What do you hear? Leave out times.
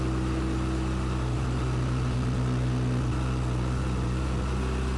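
Motorcycle engine running steadily on the road, its pitch stepping up and down a few times.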